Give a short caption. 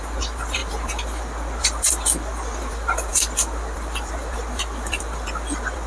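Crisp puri shells of pani puri cracking as they are eaten: sharp crunching clicks at an uneven pace, about six loud ones with smaller ticks between.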